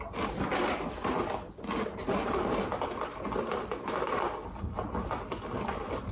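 Crisps (Cofresh chilli and lemon grills) being crunched and chewed in the mouth, an irregular run of crackling clicks.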